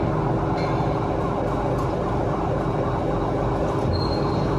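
Hydraulic pump and motor of a WC67K CNC press brake running steadily, a continuous hum with a faint whine.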